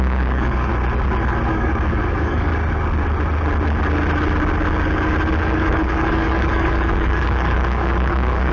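Engine running steadily with a loud, low drone; a faint tone rises slowly in pitch through the middle.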